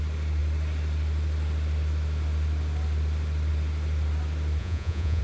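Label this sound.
diesel train engine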